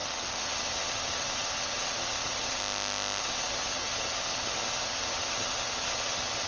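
Steady electrical hum with hiss, unchanging: the background noise of the recording, with no other sound.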